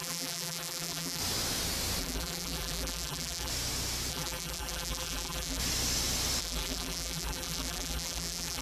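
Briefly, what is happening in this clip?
Four TP400-D6 turboprop engines of an Airbus A400M running on the ground with their propellers turning.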